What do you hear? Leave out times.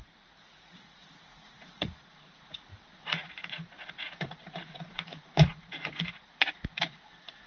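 Scattered clicks and knocks of hard plastic and small parts being handled by hand: a Proton Saga BLM's dashboard trim and screws around the hazard light switch being refitted.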